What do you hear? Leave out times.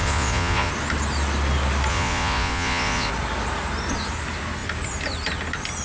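Scattered metallic clinks and clicks of hands and tools at work under a car, fitting rubber exhaust hanger mounts onto the exhaust hanger rods, with a few low knocks of the pipe being moved.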